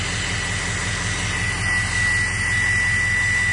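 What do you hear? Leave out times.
Ford 6.0 Powerstroke V8 turbodiesel running steadily, heard at the tip of its 4-inch turbo-back exhaust, with a steady high-pitched whistle over the engine rumble.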